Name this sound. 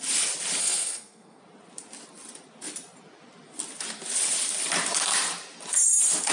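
box cutting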